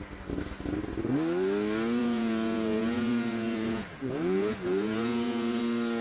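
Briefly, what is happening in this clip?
Arctic Cat two-stroke mountain snowmobile stuck in deep powder, its engine revved hard to spin the track and dig free.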